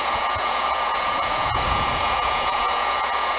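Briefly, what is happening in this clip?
Electric heat gun blowing steadily, a constant rush of hot air with a thin steady whine, aimed at a smartphone to heat it so the glass and its adhesive will come loose.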